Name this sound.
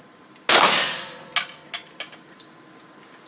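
pistol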